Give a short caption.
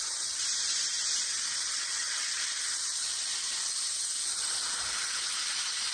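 Gravity-feed airbrush, its needle cap off, hissing steadily as it sprays a fine crack line.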